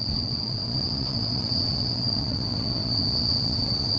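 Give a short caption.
Bell crickets (suzumushi) singing.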